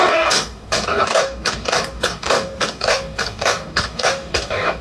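Inkjet printer printing: a brief motor whine, then a regular clack about twice a second as the print head sweeps back and forth, stopping about four and a half seconds in.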